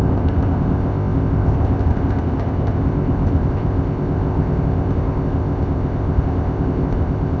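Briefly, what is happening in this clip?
Steady cabin noise of a jet airliner in flight, heard from inside the cabin: an even, deep rush of engine and airflow, with a faint steady hum.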